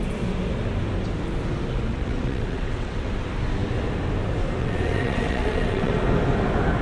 mainz: dom - the city, the country & me: mainz cathedral
inside the cathedral (with six seconds reverberation), voices and steps
the city, the country & me: september 26, 2013
Mainz, Germany